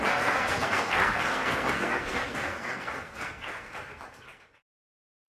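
Live audience applauding at the end of a stage sketch, the clapping fading away over a few seconds and cutting off to silence near the end.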